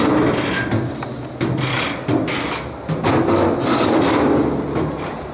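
Footsteps climbing a staircase: a series of uneven thumps and scuffs, several a few tenths of a second to about a second apart.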